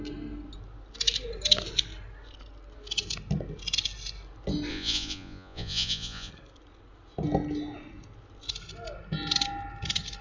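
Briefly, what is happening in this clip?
Onions being cut roughly with a serrated knife over a stainless-steel mixer-grinder jar: crunching slices through the onion, and chunks dropping into the steel jar with knocks that ring briefly, at irregular intervals.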